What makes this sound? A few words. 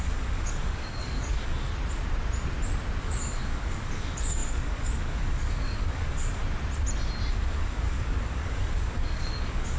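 bird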